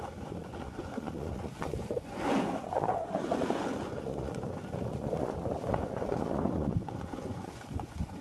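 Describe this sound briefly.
Wind rushing over the microphone of a camera carried by a skier.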